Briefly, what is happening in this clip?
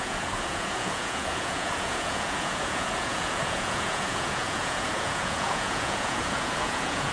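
Waterfall cascading over a rock step into a pool: a steady, unbroken rush of falling water.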